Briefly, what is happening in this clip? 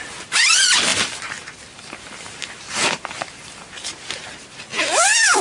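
Wild red fox screaming.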